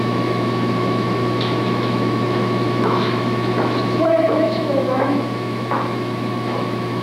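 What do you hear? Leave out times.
Steady hum and hiss with a constant high tone underneath, the background noise of an old camcorder recording of a theatre stage.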